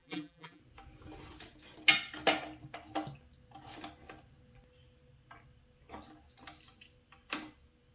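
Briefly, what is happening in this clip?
Scattered plastic clicks and knocks as the cap and rubber seal of a toilet tank fill valve are handled and fitted back onto the valve.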